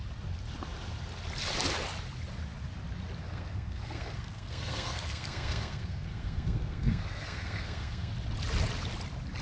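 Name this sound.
waves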